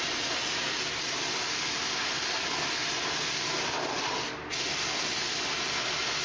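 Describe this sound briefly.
Compressed-air paint spray gun hissing steadily as paint is sprayed, cut off briefly several times as the trigger is let go between passes.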